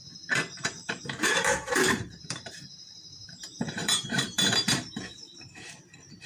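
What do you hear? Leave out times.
Stainless-steel pressure cooker lid being fitted and clamped shut: irregular metallic clanks and clicks as the lid and its locking bar and knob are worked into place.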